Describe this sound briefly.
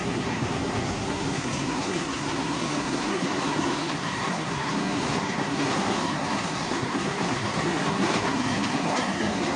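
Tractor-driven Seppi M. Starsoil 250 stone crusher working a gravel track: the tractor engine and the spinning rotor make a loud, steady drone, with stones clattering and occasional sharp cracks as they are smashed.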